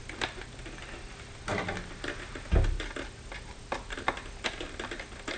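Small screws being turned in with a hand screwdriver to fasten the rocket's motor retention clips: irregular small clicks and ticks of the driver and hardware, with a low thump about two and a half seconds in.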